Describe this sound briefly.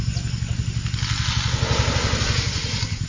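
A small motor running steadily.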